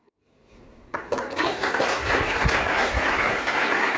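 Audience applauding. The clapping starts faintly about half a second in and swells to full strength after about a second.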